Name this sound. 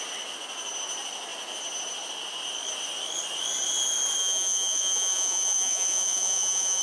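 whine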